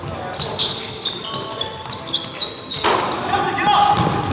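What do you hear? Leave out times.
Live sound of a pickup-style basketball game: a basketball bouncing on a hardwood gym floor, with short knocks scattered throughout and players' voices calling out between them.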